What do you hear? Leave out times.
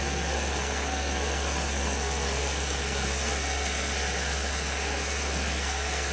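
Compact farm tractor's engine running steadily while it tills a flooded rice paddy, heard with a steady hiss.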